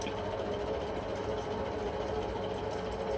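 Steady low background hum, machine-like, with a few faint ticks and no speech.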